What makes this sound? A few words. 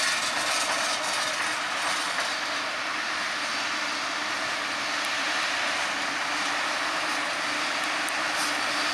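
tractor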